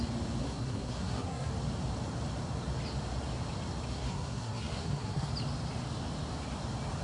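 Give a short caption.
Outdoor background: a steady low rumble with a faint hum that comes and goes, and a few faint, brief bird chirps.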